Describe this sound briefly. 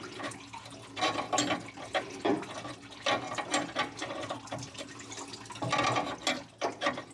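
Irregular metallic clicks, clinks and scrapes of a flare nut wrench working on the transmission cooler line fittings at the radiator of a 1986 Chevrolet C10.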